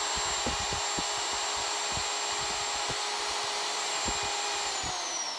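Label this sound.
power tool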